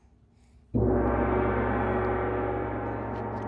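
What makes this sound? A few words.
gong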